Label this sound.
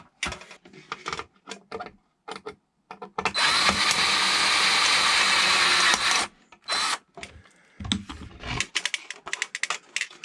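drill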